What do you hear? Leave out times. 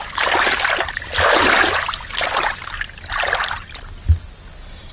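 Hands sloshing and splashing through a shallow puddle of muddy water while groping for fish.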